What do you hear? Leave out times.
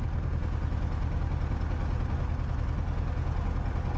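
Jodel DR1050's piston engine running on the ground, heard from the cockpit.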